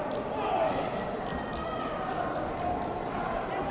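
Sports-hall ambience: a murmur of many voices with a quick run of sharp slaps, about four a second.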